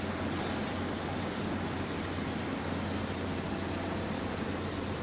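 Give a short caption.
Steady, unbroken drone of the running machinery of a mobile flash butt rail welding unit: a constant low hum under a broad hiss, with no distinct knocks or strikes.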